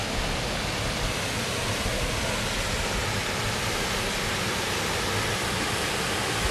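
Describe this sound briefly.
Steady roar of water pouring over the North Fork Cosumnes River falls.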